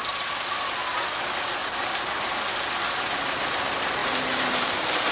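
Heavy construction machinery running: a steady, dense mechanical clatter and rumble.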